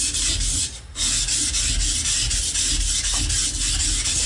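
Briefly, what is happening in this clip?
A Ginsan stainless-steel knife blade being sharpened on a Shapton Kuromaku #1000 whetstone: steel rubbing on the stone in quick, even back-and-forth strokes.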